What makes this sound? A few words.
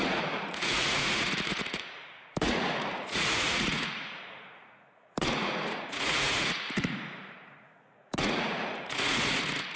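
firework cake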